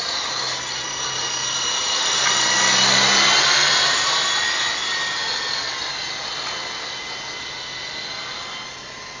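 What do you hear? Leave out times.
Wltoys V912 RC helicopter in flight: a steady high whine from its brushless main-rotor motor and spinning rotors.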